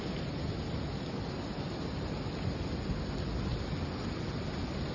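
Heavy storm rain pouring down, a steady loud rushing hiss.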